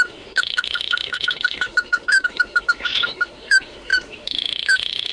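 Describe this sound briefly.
Red-legged crake calling.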